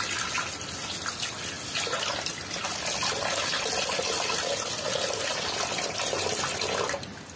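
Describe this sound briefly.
Water running from an outdoor tap into a bowl as raw lamb pieces are rinsed and rubbed by hand, with splashing. The flow runs in three stretches with short pauses between.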